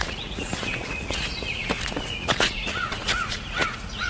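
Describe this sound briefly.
Outdoor ambience: songbirds singing in repeated short phrases over a steady low background rumble.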